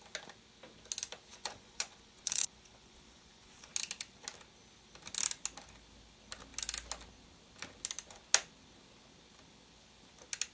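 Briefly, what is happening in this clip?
Small hand ratchet wrench clicking as it is swung back and forth, loosening a screw on an RC truck's steering upright.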